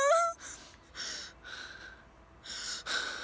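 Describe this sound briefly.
A young woman crying in fear: three loud, wavering, high-pitched sobbing wails.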